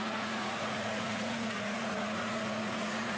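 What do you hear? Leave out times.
Small four-wheel-drive's engine held at steady high revs as it drives up a muddy bush track, with tyres churning through the mud. It grows louder as the vehicle comes close, holds.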